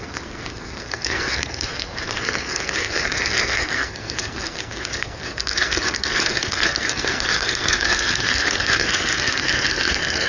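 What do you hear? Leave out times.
Plastic fidget spinner spinning in the hand, a faint, steady rattling whir that drops out briefly a few times.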